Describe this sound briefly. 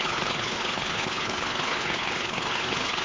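Small engine of a walk-behind tiller running steadily under load.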